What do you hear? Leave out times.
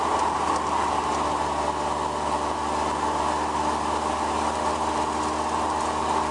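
Lightweight open-wheeled sports car driving at a steady road speed.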